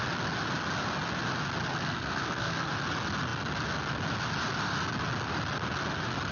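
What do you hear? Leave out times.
Hurricane wind and rain on a pier webcam's microphone, mixed with breaking surf: a loud, steady rushing noise that never lets up.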